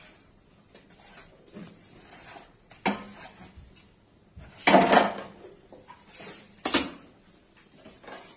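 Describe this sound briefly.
Metal clanks of a tawa (flat iron griddle) and tongs knocking on a gas stove's burner grate as phulkas are cooked.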